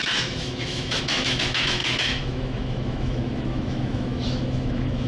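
A quick run of about a dozen sharp clicks and knocks over the first two seconds, then only a steady low hum.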